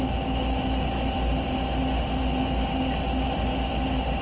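Steady background hum and hiss of a small room, with faint steady whining tones and no other events.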